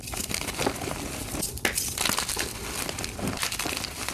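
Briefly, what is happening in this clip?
Hands crushing and crumbling blocks of dyed chalk: an irregular, continuous run of crunches and crackles as the chalk breaks apart into powder.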